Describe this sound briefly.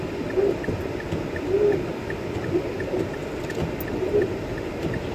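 Inside a car driving in snow.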